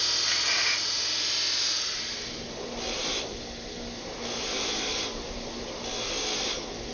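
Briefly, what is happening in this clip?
Electric belt grinder running with a steel part pressed hard against the belt, a loud continuous grinding hiss.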